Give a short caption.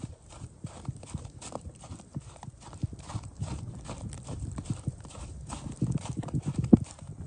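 Footsteps through wet, slushy snow and then on wooden boards, amid rain pattering as many small, irregular taps.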